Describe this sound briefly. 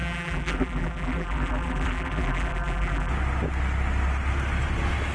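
Auto-rickshaw engine running underway as heard from the passenger seat: a steady low drone with road and wind noise.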